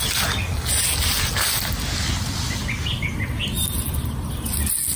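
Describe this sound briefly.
Outdoor ambience: a steady low rumble with faint, scattered bird chirps and small rustles throughout.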